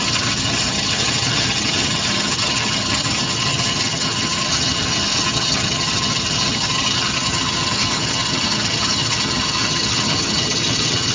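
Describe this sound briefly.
Aquarium water running and bubbling from the tank's filter and aeration: a steady watery hiss over a constant low hum.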